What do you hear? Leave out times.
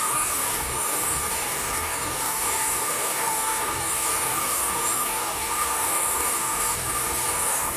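River ferry's engine running steadily, a low even throb with a steady whine, over a constant hiss of wind and water rushing past the boat.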